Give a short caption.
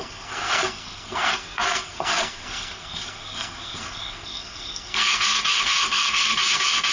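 Hand sanding wood with sandpaper. It starts as separate back-and-forth scraping strokes.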